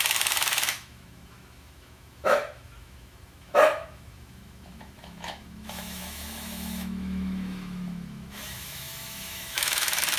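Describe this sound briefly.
A cordless drill drives in the screws of a motorized bicycle's clutch cover.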